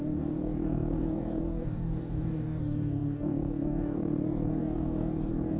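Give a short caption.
Kawasaki Ninja 250 FI's parallel-twin engine running on the move, its pitch rising and falling several times with the throttle.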